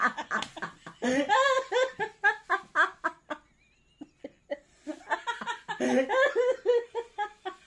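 A man and a woman laughing hard together, loud and in quick pulsing fits, with a short pause about three and a half seconds in before the laughter picks up again.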